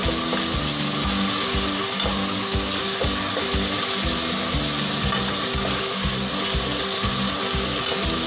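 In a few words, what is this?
frying onions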